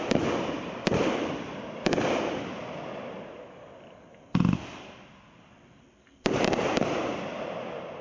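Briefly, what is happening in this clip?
A 25-shot fireworks cake firing its aerial shots: sharp bangs come in quick clusters, each volley trailing off in a long, fading crackle, with brief lulls between volleys.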